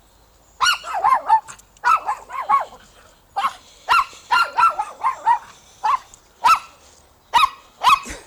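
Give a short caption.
Pomeranian barking: high, sharp yaps in quick bursts of two to four, with short pauses between. This is reactive barking at another dog nearby.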